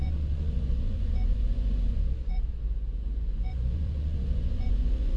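2007 Lincoln MKZ's 3.5-litre V6 idling in reverse against the brake, a steady low hum heard from inside the cabin. A short chime repeats about once a second, the car's reverse-gear warning.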